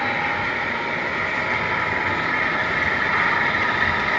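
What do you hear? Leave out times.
An approaching diesel locomotive on a model railroad, its engine running steadily and growing gradually louder.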